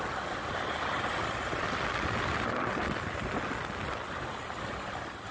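Vehicle travelling along a dirt road: steady engine and road noise mixed with wind rushing over the microphone, swelling a little midway.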